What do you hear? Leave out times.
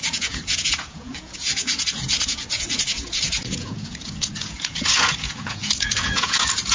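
Sandpaper rubbed quickly back and forth over the commutator of an angle grinder armature, cleaning the burnt, sparking commutator. The strokes are rapid and scratchy.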